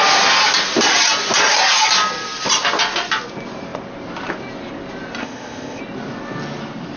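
A hot steel griddle sizzling in a cloud of steam while a scraper is pushed across it in several quick scraping strokes. About three and a half seconds in it drops to a low kitchen background with a few faint knocks.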